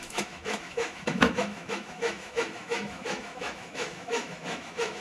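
Rhythmic scraping strokes on wood, about three a second, like hand sawing or rasping, with one louder stroke about one and a half seconds in.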